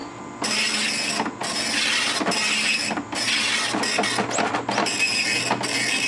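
Okidata Pacemark 3410 9-pin wide-carriage dot matrix printer printing its built-in self-test. The impact print head makes a loud rasping buzz as it sweeps across each line, broken by a short pause roughly once a second as the paper feeds to the next line.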